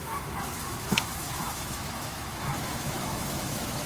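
Steady hiss of a garden hose spraying water, with one short sharp click about a second in.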